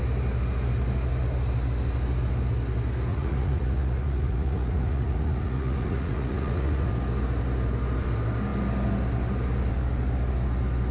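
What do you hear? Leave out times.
Steady, unbroken engine drone from an idling apron bus and the airliner's ground equipment, with a thin, steady high whine on top.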